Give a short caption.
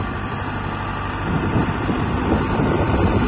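Hyundai Robex 140LC-9A tracked excavator's diesel engine running steadily while the hydraulics work the boom and arm.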